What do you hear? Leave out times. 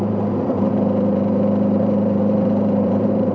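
Goggomobil microcar's air-cooled two-stroke twin engine running at a steady cruising speed, heard from inside the small cabin. The engine note holds level with little change in pitch.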